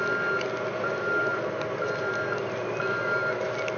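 A heavy machine's reversing alarm beeping about once a second, each beep about half a second long, over the steady running of its engine.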